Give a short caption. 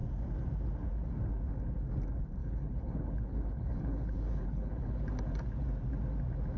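Steady low rumble of wind and road noise on the microphone of a camera riding on a moving bicycle, with traffic on the street alongside.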